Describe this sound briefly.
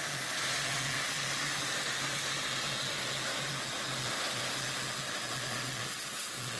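Scale-model Case steam traction engine running with a steady low hum and light clicks and knocks of its works.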